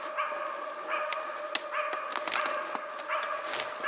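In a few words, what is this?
dog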